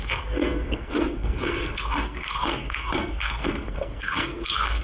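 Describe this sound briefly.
Refrozen shaved ice with pieces of coloured jewelry ice being bitten and chewed: a dense run of sharp, crackly crunches, one after another throughout.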